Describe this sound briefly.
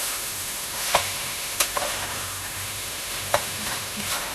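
Beef chunks and onions sizzling in a stainless steel pot while a metal spoon stirs them.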